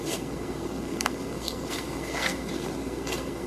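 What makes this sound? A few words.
slime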